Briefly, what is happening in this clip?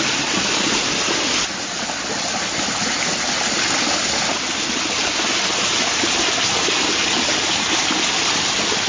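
A stream flowing: a steady rush of running water.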